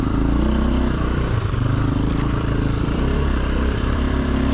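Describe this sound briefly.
Enduro dirt bike engine running under load, its revs rising and falling repeatedly through the whole stretch.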